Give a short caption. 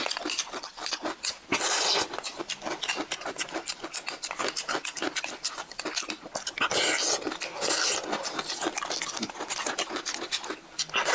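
Close-miked eating sounds: chewing and mouth smacking.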